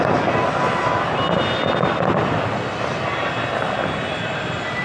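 Fireworks going off: a quick run of sharp bangs and cracks in the first half, stopping a little before halfway, then only steady background noise.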